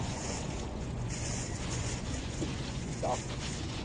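Wind buffeting the microphone in a steady low rumble, with a plastic bag crinkling in the hands in the first couple of seconds and a short hum-like sound a little past three seconds.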